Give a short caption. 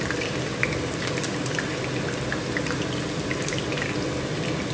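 Chicken wings frying in hot oil in a skillet: steady sizzling with scattered sharp pops and crackles as the wings crisp.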